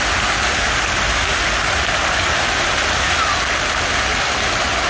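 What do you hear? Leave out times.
Large ornamental fountain's many water jets splashing steadily into its basin, an even, constant rush of water.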